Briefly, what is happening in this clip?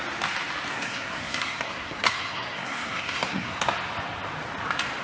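Ice hockey play: skates scraping on the ice under a steady hiss, with scattered sharp clacks of sticks and puck.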